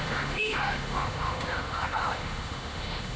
Zhongshan Rd., Houli Dist. - Walking in the traditional market
Walking in the traditional market